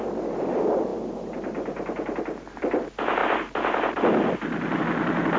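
Machine-gun fire in rapid bursts of closely spaced shots, heaviest around the middle, over a continuous din of battle noise.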